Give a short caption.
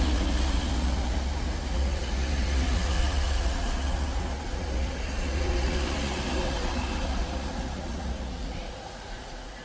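TransPennine Express Class 185 diesel multiple unit moving through the station, its underfloor diesel engines giving a deep, steady rumble and drone.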